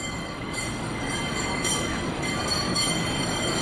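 Electric tram running on rails: a steady rumble that slowly grows louder, with thin steady whining tones above it.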